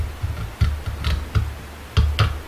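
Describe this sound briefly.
Irregular light clicks and soft knocks of a thin-bladed knife cutting a small piece of wood veneer held in the hand.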